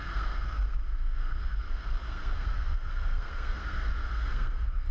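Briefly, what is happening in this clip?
Luge sled running fast down a bare concrete sliding track, heard from a camera riding on the sled.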